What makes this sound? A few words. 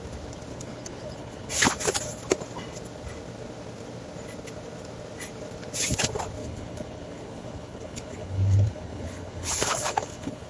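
paracord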